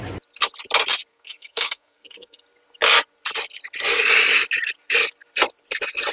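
A metal jack stand being handled and set down under a car: a string of short scrapes and knocks, with a longer scrape about three and a half seconds in.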